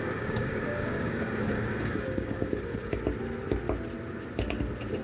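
A thin blade scraping along the inside edge of a metal sheet pan, loosening a baked sponge cake from the tin: a steady scratching with many small ticks and knocks, busiest in the second half.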